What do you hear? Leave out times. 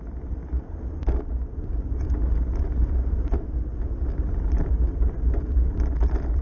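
Wind buffeting a handlebar-mounted camera's microphone during a bicycle ride, a steady heavy low rumble with tyre noise on pavement, and scattered clicks and knocks from the bike.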